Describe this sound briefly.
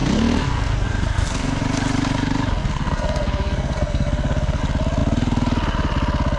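KTM EXC 450 enduro motorcycle's single-cylinder four-stroke engine running under the rider, revving up and down with the throttle over rough trail.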